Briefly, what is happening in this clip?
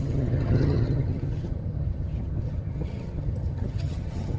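A vehicle's engine and tyre noise heard from inside the cabin while it drives along: a steady low rumble with a few short knocks and rattles.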